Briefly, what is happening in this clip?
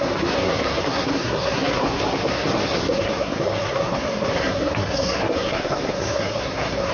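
A pot of goat light soup broth boiling steadily, with bubbling throughout. Over it a wooden spoon presses cooked tomato, pepper and onion pulp through a wire mesh strainer, giving faint scrapes and ticks.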